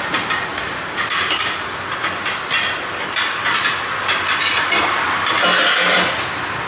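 Hand tools working on metal: scattered clinks and knocks, with a run of rapid ratchet-wrench clicking about five seconds in, the loudest moment, as bolts are fastened on a chassis brace.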